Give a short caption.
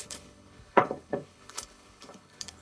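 Scotch tape being pulled off and handled: small clicks and crinkles.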